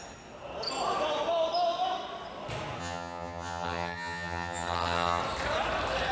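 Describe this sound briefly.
Basketball being played in a large indoor sports hall: voices of players and onlookers calling out throughout, with the ball bouncing on the wooden court floor.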